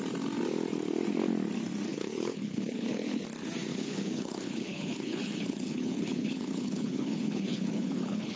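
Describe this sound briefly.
Trail motorcycle engines running under hard load up a steep dirt climb.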